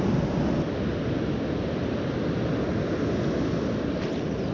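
River water rushing steadily over a rocky riffle, with wind buffeting the microphone.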